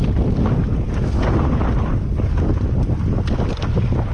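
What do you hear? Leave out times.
Mountain bike riding a rough trail: wind buffeting the camera microphone over a steady low rumble of tyres on the ground, with many short rattles and clicks from the bike and loose stones.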